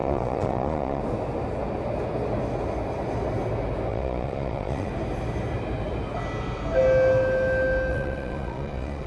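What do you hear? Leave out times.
Singapore MRT Circle Line train running between stations, heard from inside the carriage: a steady rumble and rush of wheels and traction motors.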